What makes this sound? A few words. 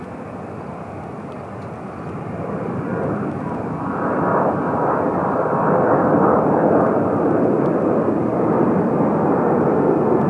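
jet airliner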